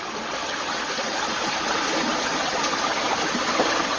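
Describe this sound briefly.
Running water of a stream, a steady rushing flow with a thin steady high tone underneath.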